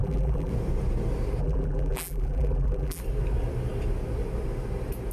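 Steady low hum, with three short sharp clicks about one and a half, two and a half and four and a half seconds in, as a 3.2 mm stick-welding electrode is brought to the steel workpiece just before the arc is struck.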